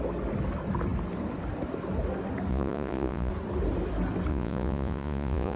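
Steady rush and slosh of water flowing along a water-park lazy river, with people wading through the current.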